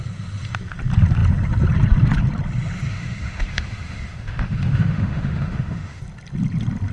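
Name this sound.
scuba bubbles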